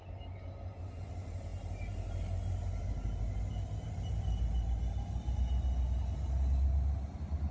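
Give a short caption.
Takargo 6007, a Euro 4000 diesel-electric locomotive with an EMD two-stroke V16, approaching and passing close by at the head of a freight train, its engine a deep steady drone that grows louder.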